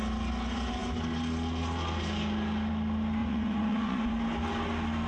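Film soundtrack of a Ford GT40 race car's V8 running flat out, a steady, loud engine note that steps up slightly in pitch about one and a half seconds in. It is played back through a home cinema's speakers and subwoofers, with heavy bass.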